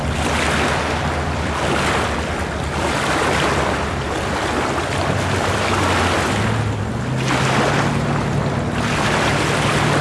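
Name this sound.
wind and boat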